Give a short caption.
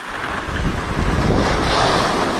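Skis hissing and scraping over packed snow during a downhill run, with wind rushing over the microphone. The noise swells and fades with the turns and drops away briefly a few times.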